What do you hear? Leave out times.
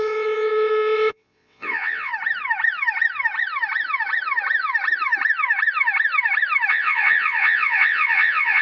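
Emergency-alert siren sound.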